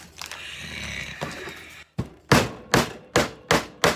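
Hammer tapping a steel cable staple into a pine board to pin down a rope, with soft handling rustle first, then from about halfway a run of about six quick, sharp blows, two to three a second.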